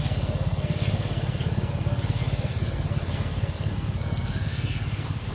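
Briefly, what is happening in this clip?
Outdoor ambience: a steady low rumble under a steady high whine.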